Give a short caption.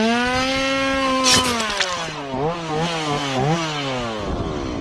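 Gas chainsaw engine revved up and down several times.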